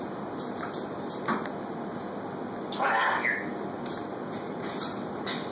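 Timneh African grey parrot making a short harsh squawk about three seconds in and a brief whistled note near the end, with faint clicks in between.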